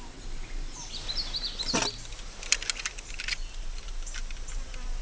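Small clicks and taps from a toy car being handled, coming in a quick run about two and a half seconds in and again near the end. Birds chirp in the background.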